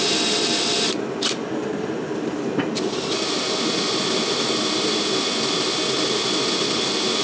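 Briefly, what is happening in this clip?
Cordless drill boring a hole through steel angle iron: a steady whine and grinding hiss from the bit cutting metal.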